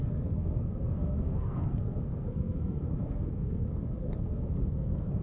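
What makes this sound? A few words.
rumble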